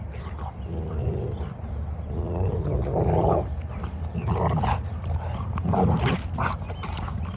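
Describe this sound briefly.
A blue Cane Corso and a blue bully-type dog play-wrestling, growling in short, irregular rough bursts.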